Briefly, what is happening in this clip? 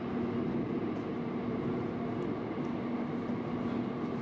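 Seoul Subway Line 8 train running steadily through a tunnel, heard from inside the car: an even rumble of wheels on rail with a low steady hum.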